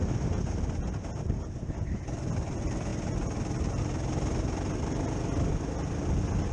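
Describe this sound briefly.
Go-kart engine running hard, heard up close from the driver's seat, its note falling and picking up again as the kart slows for corners and accelerates out of them.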